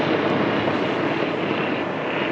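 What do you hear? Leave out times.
Lava fountains of an erupting basaltic vent making a steady, rushing roar.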